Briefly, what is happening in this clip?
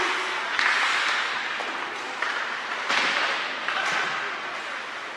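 Ice hockey game in play.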